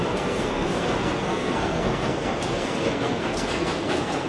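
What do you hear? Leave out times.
Kawasaki R211T open-gangway subway train running, heard from inside the car: a steady rumble with irregular light clicks.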